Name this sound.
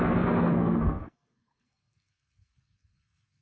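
motor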